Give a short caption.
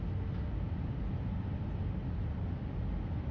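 Airbus A320 cabin noise at a window seat by the wing in flight: a steady deep rumble of airflow and the CFM56 engines.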